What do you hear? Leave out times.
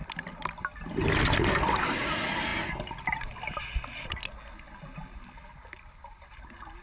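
A diver's breathing heard underwater.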